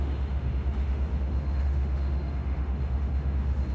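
Riverboat engine running with a steady low drone under an even wash of wind and water noise, as the boat moves along the river.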